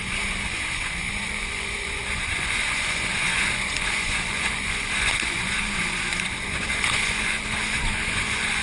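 Wind buffeting the microphone and water rushing past a banana boat towed at speed, with the towing motorboat's engine running underneath, its pitch wavering up and down. A couple of sharp knocks hit the microphone about five seconds in.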